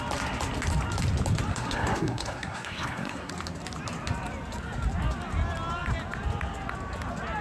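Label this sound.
voices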